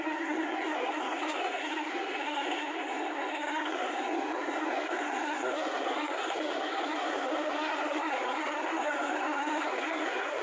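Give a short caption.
Massey Ferguson tractor's diesel engine running under load as it pulls a rotary tiller through a flooded paddy on rattling crawler tracks.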